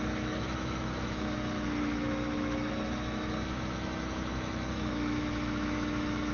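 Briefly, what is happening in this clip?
John Deere 75D compact excavator's diesel engine running steadily.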